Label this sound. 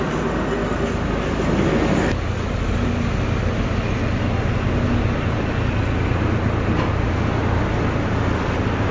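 road roller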